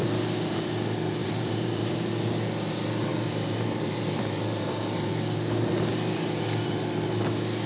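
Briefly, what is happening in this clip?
Alusafe 580 aluminium rescue boat under way: its engine runs at a steady drone, with a constant hiss of rushing water and wind over it.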